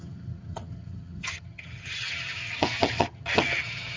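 Footsteps and light knocks of handling around a wooden 2x4 fence rail, over a steady low hum; about two seconds in a steady high hiss sets in, broken briefly a second later, with a few more sharp clicks.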